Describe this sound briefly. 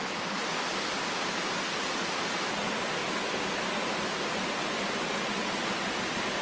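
Waterfall rushing steadily.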